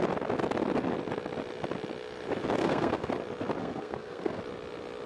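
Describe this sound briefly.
Small underbone (kapcai) motorcycle engine running at a steady cruise while riding, with wind rushing over the microphone.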